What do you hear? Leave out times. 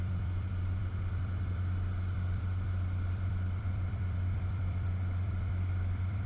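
Cessna 150's Continental O-200 four-cylinder engine and propeller running steadily in cruise flight, heard inside the cabin as a constant low hum with an even rush of noise over it.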